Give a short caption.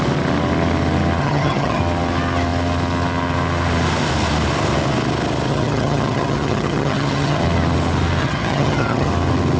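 Propeller aircraft engines running steadily at an airport, a continuous droning hum with a strong low pitch.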